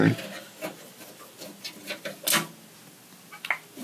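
Handling noise from a hand working at a computer case: mostly quiet, with one sharp click about two and a half seconds in and a fainter click near the end.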